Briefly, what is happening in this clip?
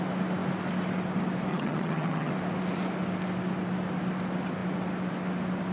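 Steady low hum over outdoor background noise.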